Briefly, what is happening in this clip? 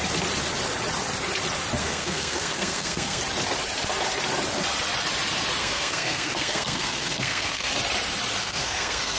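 Garden hose spraying water through an air-conditioner condenser's coil fins, a steady hiss and patter of water rinsing out the coil cleaner and grime.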